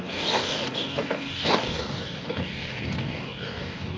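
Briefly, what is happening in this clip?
Radio-controlled monster trucks racing on dirt: motors running and tyres scrabbling over the dirt, with a few sharp knocks.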